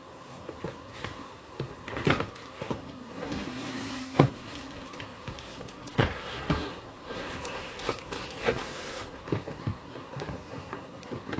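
Plastic bidet toilet seat and lid being handled: scattered knocks and clacks as the lid is swung open and the seat is set down and shifted, over a faint steady hum.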